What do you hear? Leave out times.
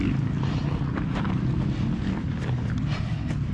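KTM 85cc two-stroke dirt bike engine revving up and down as the bike is ridden hard around a motocross track, with a few sharp clacks along the way.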